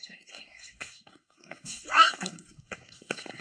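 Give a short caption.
Water buffalo herd and a child walking on a muddy track: frequent soft clicks and squelches of hooves and feet in the mud.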